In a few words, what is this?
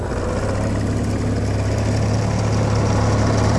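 tractor engine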